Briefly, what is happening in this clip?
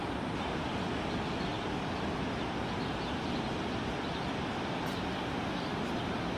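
A distant tram crossing a high steel arch bridge, heard as a steady, even rush with no distinct clicks or tones, blended with the flow of the river below.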